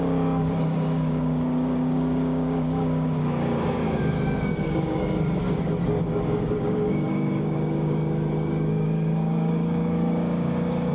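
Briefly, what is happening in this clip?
A stock car's engine heard from inside the cockpit, running hard at racing speed. Its pitch dips and climbs again a few times as the driver lifts and gets back on the throttle.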